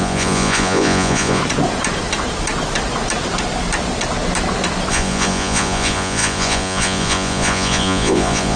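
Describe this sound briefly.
Mechanical German striking clock movement, only its time train fitted, ticking faintly and evenly as its pendulum swings; it is running much better now that a rough pinion's leaves have been smoothed.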